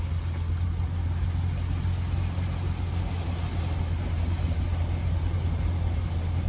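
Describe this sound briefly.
Four-wheel-drive's engine running with a steady low drone inside the cab while it wades through floodwater covering the road, with water washing against the wheels and body.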